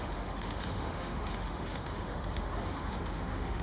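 Raw egg sizzling as it fries in a hot pan of rice: a steady hiss with small crackles.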